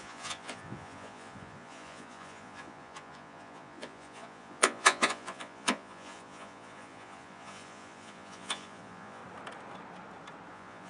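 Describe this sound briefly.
Scattered sharp clicks and light metal clatter as throttle cable ends are snapped onto the linkage of a Jeep 4.0's throttle body.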